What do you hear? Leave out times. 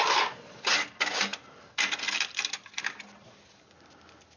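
Small steel bolts and lock washers clinking and rattling as a hand rummages through a nut-and-bolt assortment kit, in several short bursts with pauses between.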